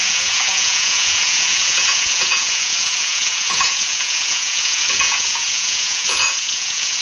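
Egg-coated eggplants (tortang talong) frying in bubbling oil in a pan, a steady sizzle, with a few short clicks in the middle.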